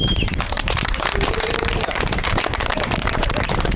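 Wind buffeting a handheld camera's microphone outdoors: a steady low rumble shot through with crackling clicks, with a brief high tone right at the start.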